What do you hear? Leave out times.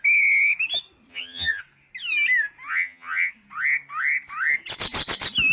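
Caged songbird singing a loud, fast series of whistled notes with a few sharp clicks.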